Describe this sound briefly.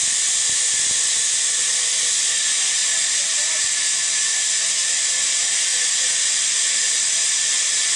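Large sawmill band saw cutting along a teak slab: a steady, loud, high-pitched hiss.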